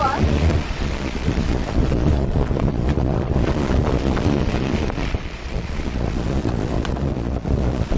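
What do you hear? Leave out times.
Wind buffeting the microphone in gusts over the rush and splash of sea water around a yacht sailing fast through choppy open sea.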